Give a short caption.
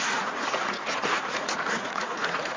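Two players' hockey skates scraping and cutting on the ice in uneven surges, with scattered sharp clicks.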